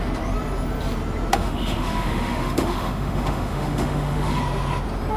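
Road traffic: a steady rumble of vehicle engines with scattered clicks. A faint steady tone comes in near the end.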